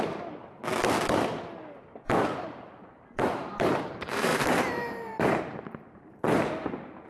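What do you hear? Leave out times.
Fireworks bursting overhead in a rapid barrage.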